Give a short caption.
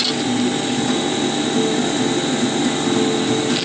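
A steady machine hum with a faint high whine throughout. Three or four light clicks from a clear plastic triangle ruler and pen being handled on card.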